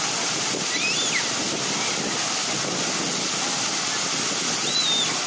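Waterfall pouring into a rocky pool: a loud, steady rush of falling water. A couple of faint high calls rise over it a little after half a second in and near the end.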